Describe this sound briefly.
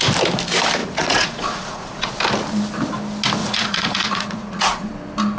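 Irregular clusters of sharp clicks and crinkly rustles, like small objects or packaging being handled, over a faint steady low hum.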